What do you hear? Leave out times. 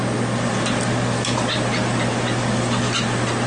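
About nine light, irregular clicks and taps from a kitten playing on a wooden stool with a feather wand toy, over a steady low hum.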